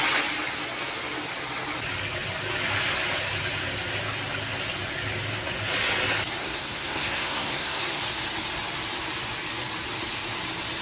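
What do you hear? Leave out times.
Large pieces of meat sizzling and searing in hot oil, a steady hiss that swells several times.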